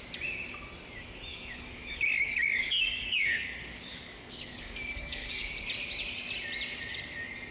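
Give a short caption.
Songbirds chirping and singing.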